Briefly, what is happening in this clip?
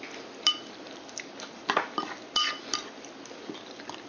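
A metal spoon stirring thick sour cream and dill sauce in a bowl, clinking against the bowl's side several times with short ringing tones, with soft scraping between.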